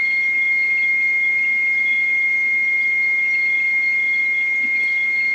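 A steady high-pitched whine holding one unchanging pitch, over faint hiss.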